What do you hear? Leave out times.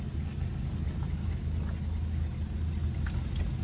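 Car engine and tyre rumble heard inside the cabin while driving slowly over a rough, potholed dirt track, with scattered faint knocks and rattles from the bumps.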